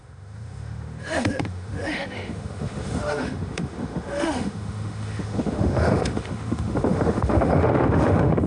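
A voice gives several short wordless cries that glide in pitch, mostly falling. From about six seconds in, loud wind rushes and buffets over the phone microphone as it moves.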